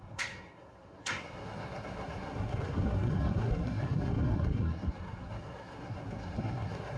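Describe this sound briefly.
Heavy trucks and a truck crane running at idle on a road-works site, a steady engine hum.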